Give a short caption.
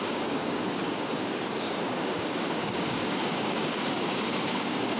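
Steady wash of sea surf breaking on the shore.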